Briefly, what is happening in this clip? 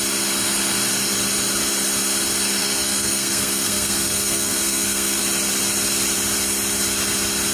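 Electric pressure washer running steadily: a motor-and-pump hum under the hiss of the water jet spraying onto concrete.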